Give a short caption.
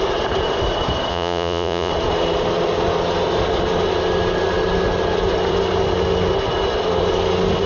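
Peugeot 103 moped's small two-stroke engine running steadily under way.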